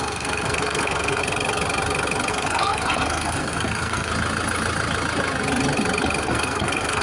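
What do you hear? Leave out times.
Kubota tractor's diesel engine running steadily as it drives through deep mud, its wheels churning.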